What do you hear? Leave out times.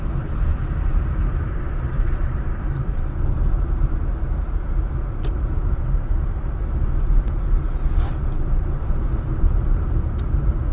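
Car cabin noise while driving on an asphalt road: a steady low rumble from the engine and tyres.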